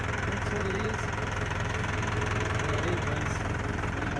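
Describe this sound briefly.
Massey Ferguson 573 tractor's diesel engine idling steadily with a low, even hum.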